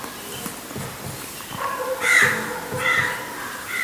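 Marker strokes on a whiteboard, with short harsh animal calls in the background about two seconds in and again a second later.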